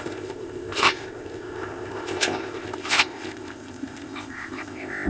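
Ducks quacking in a quick series a little over four seconds in, over a steady windy hiss. Three short, sharp sounds come earlier, and a deep rumble swells in right at the end.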